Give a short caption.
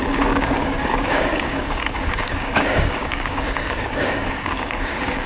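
Bicycle tyres rolling over a gravel dirt road, with wind on the camera microphone, a few sharp knocks over bumps and a steady low hum underneath.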